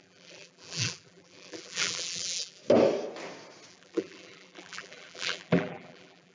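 Scattered handling sounds: soft footsteps and rustling, with two sharper knocks of objects being set down about three and five and a half seconds in.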